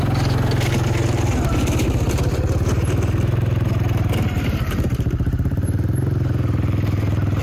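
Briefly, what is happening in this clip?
CFMOTO CForce 450L ATV's single-cylinder engine idling steadily.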